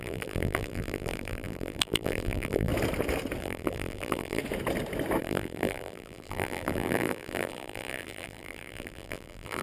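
Wind rushing over the camera microphone while a mountain bike rolls fast over concrete and gravel, its tyres hissing and the frame rattling, with sharp clicks and knocks from bumps, a loud one about two seconds in.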